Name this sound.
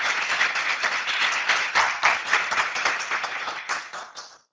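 applause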